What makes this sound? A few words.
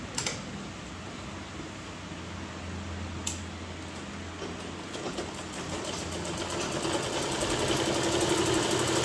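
sewing machine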